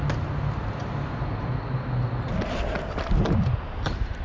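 Street traffic noise with a steady low hum, and knocks and a thud of sneakers landing on a steel tube railing during a parkour jump.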